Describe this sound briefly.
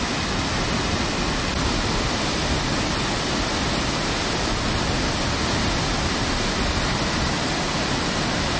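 Floodwater rushing and churning as white water over rocks and a concrete weir step, a loud, steady rush of water from a rain-swollen canal.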